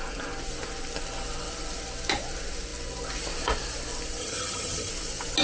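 Waffle batter sizzling steadily on the hot, oiled plate of a mini electric waffle maker, with a metal spoon clicking sharply against the glass batter jug three times as more batter is spooned on.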